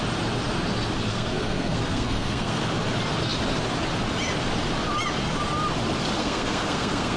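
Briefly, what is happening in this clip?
Steady ocean surf washing on the shore, with seagulls calling a few times over it.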